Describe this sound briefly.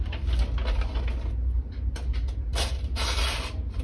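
Freshly sharpened kitchen knife slicing through a hand-held sheet of paper in a series of short rasping cuts.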